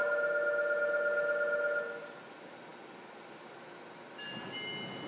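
Inside a Fukuoka City Subway 2000 series car: a loud, steady tone of several pitches sounds for about two seconds and then cuts off. After a quieter lull, fainter steady tones start near the end over a rising rumble of the car.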